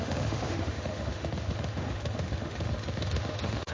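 Motorcycle engine idling steadily, with a brief drop in level near the end.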